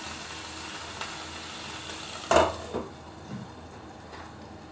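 Water sizzling in a hot frying pan around a bread pizza, splashed in to steam the cheese. About two and a half seconds in, a knock as the glass lid goes onto the pan, after which the sizzle is quieter and duller.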